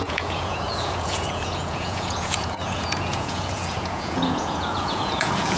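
Young bulls grazing right at the microphone: soft, irregular tearing and ticking of grass. Two sharp clicks, one just after the start and one about five seconds in, sound over a steady low rumble.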